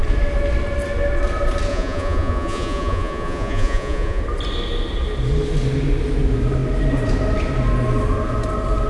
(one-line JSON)
{"title": "Dijon, France - Dijon cathedral", "date": "2017-07-29 11:30:00", "description": "Waiting in the Dijon cathedral, while a group of chinese tourists quickly visit the nave.", "latitude": "47.32", "longitude": "5.03", "altitude": "249", "timezone": "Europe/Paris"}